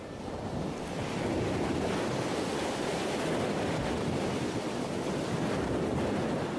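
Sea surf washing in and breaking against rocks: a steady rushing of water that swells and eases, growing louder about half a second in.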